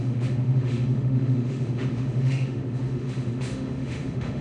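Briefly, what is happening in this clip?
A steady low hum runs throughout, with faint scattered clicks and knocks.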